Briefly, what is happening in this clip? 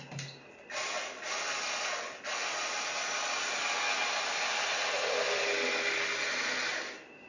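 LEGO Technic submarine's motor-driven propellers churning water in a water-filled crate.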